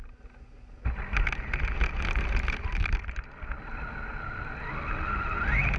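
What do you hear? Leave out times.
Axial Wraith RC crawler heard from its own onboard camera as it drives over dirt and leaves: the electric motor and drivetrain whine, rising and falling with the throttle, over the noise of the tyres and chassis bumping across rough ground.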